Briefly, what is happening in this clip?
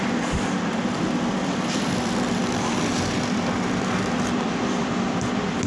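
Steady mechanical hum of a ventilation fan.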